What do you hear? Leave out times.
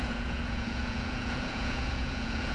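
Snowmobile engine running steadily under way.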